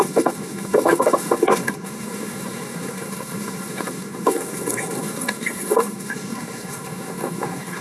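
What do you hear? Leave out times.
Wet sanding of a car bonnet with a hand sanding block under a running hose: a low watery hiss with scattered scrapes and knocks of the block.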